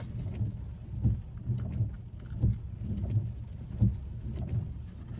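Rain ticking on a car's roof and windows over the steady low hum of the car cabin, with soft irregular thumps about once a second.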